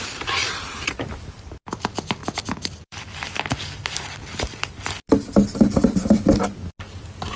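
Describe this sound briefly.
Hands handling homemade paper crafts: paper rustling and crinkling, with light taps and scrapes coming one after another at irregular intervals.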